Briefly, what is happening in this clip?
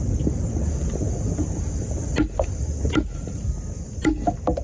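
Extrema Ratio Tuscan fixed-blade knife in N690 steel chopping into wood.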